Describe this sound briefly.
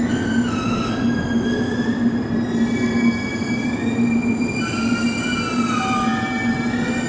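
JR Kyushu 813 series electric train pulling slowly away, with a steady low rumble.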